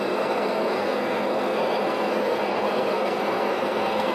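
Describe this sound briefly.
Radio-controlled Liebherr 970 model hydraulic excavator working with its timber grapple: a steady mechanical hum and whir whose higher tones slowly shift in pitch as the boom moves.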